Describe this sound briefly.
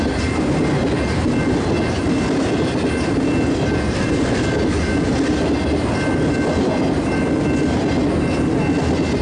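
Intermodal freight train cars rolling past, wheels clacking over the rail joints in a steady, unbroken rumble, with a faint steady high ringing from the wheels and rails.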